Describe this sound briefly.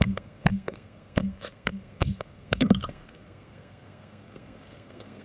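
Large fixed-blade knife cutting into a wooden stick to carve a point.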